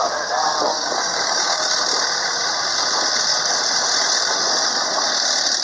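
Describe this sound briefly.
Armoured vehicles, a half-track and a tank, driving slowly across a dirt field: engines running with track rattle and squeal, over a steady high hiss.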